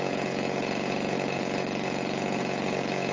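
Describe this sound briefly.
DLE-30 single-cylinder two-stroke gasoline engine on an RC model biplane, running at a steady speed and spinning its propeller. The engine is new and on its break-in run.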